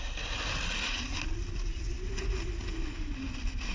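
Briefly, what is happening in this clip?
A snowboard carving down a groomed slope, its edge scraping across the snow in repeated swells with each turn, under a steady low rumble of wind buffeting the microphone.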